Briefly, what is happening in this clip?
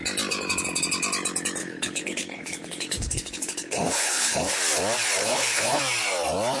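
A brand-new Husqvarna 372XP 70cc two-stroke chainsaw idles.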